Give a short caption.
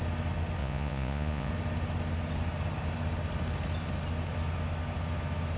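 Inside a Wright Solar-bodied Scania single-deck bus on the move: the engine's steady low drone, with road and tyre noise and no change in engine note.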